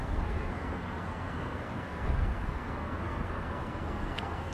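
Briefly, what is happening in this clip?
Outdoor city ambience.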